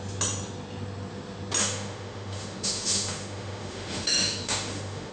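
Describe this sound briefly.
Spoon and fork clinking and scraping against ceramic plates and bowls while eating, a handful of separate sharp clinks.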